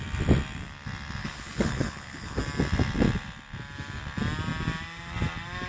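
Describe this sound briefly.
The small combustion engine of a radio-controlled model airplane runs on the ground, its pitch rising and falling with the throttle.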